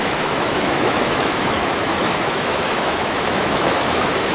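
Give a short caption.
Sea surf washing against a rocky shore.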